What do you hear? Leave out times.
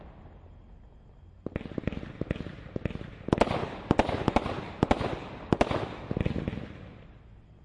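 A 24-shot, 200 g consumer firework cake (Brothers 'Red White and Blue Salute') firing its shots one after another.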